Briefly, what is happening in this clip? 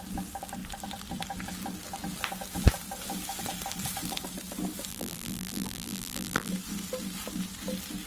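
Collard greens and morels sizzling in butter in a stainless steel frying pan, stirred with a spatula that scrapes and knocks against the pan now and then.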